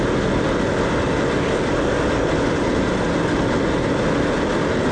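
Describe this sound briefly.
Steady low rumble of the moving vehicle carrying the camera: engine running and road noise at an unchanging pace.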